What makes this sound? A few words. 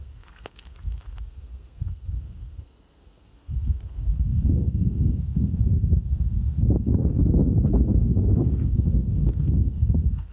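wind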